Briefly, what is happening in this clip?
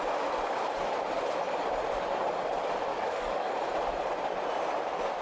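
A passenger train running along the track, heard from on board: a steady rush and rumble of wheels on rails with a clickety-clack.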